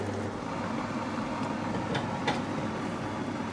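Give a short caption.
Steady fan noise of a hot-air fryer running.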